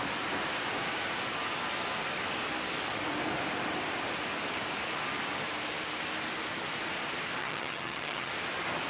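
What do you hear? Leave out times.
Motorcycle engine noise in a wall-of-death drum: loud and continuous, the pitch rising and falling as the engines rev while riding the wall.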